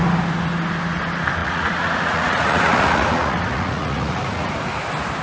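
A car passing on the road: its tyre and engine noise swells to a peak about halfway through, then fades away.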